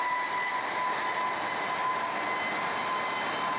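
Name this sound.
jet engine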